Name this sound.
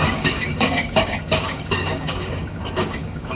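hydraulic breaker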